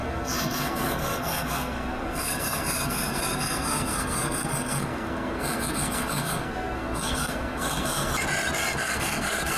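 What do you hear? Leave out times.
Hand fretsaw cutting a piece of mother-of-pearl shell on a wooden saw board: quick, steady back-and-forth rasping strokes, with a few short pauses between runs.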